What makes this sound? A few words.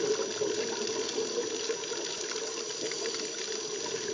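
scuba bubbles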